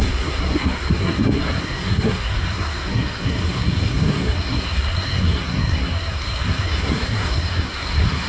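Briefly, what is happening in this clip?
Wind buffeting the microphone as a steady, uneven low rumble.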